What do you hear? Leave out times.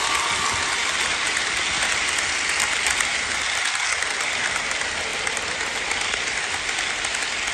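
Model freight train's cars rolling past on sectional track.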